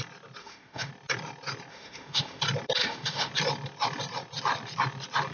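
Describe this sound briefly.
Liquid glue squeezed from a plastic squeeze bottle with a fine nozzle onto a paper page.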